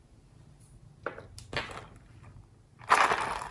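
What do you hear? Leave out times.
Close-up handling noises of small plastic and silicone toys. There are a few light clicks.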